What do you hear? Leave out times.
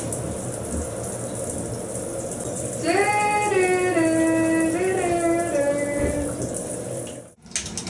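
A string of small sounds: scattered clicks, four short beeps.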